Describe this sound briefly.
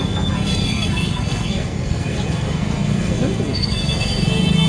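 Street traffic running steadily.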